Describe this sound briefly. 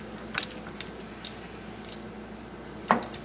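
Wooden spoon stirring kasha with bow-tie pasta in a skillet: a run of short clicks and scrapes.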